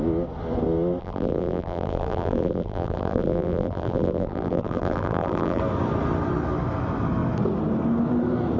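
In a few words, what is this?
motorcycle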